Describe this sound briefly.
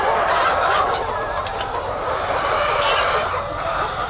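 A large flock of white laying hens clucking and calling over one another in a continuous din.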